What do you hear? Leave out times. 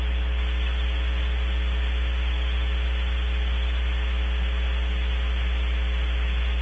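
Steady electrical mains hum with an even hiss from a nest-cavity camera's audio line, unchanging throughout.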